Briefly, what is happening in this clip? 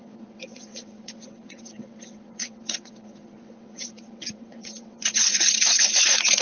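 A foil trading-card pack being torn open.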